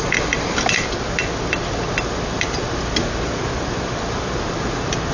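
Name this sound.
soldering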